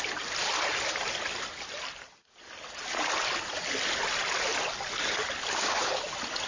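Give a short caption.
Underwater water noise recorded by a moving camera.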